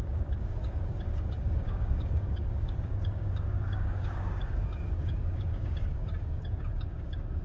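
Semi truck's diesel engine, a MaxxForce 13 in an International tractor, heard from inside the cab while driving: a steady low rumble with road noise. A light, regular ticking about two or three times a second runs over it and fades out about halfway through.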